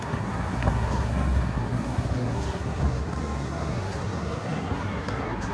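High-street traffic ambience: a steady low rumble of road traffic that swells about one and a half seconds in as a vehicle passes, with faint light ticks through it.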